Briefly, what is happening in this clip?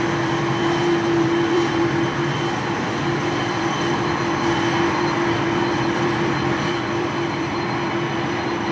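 ATR 72-600 turboprop's Pratt & Whitney PW127 engine running with a steady turbine whine and hum.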